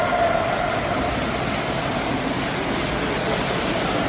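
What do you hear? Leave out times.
Water splashing steadily as a person swims through a pool.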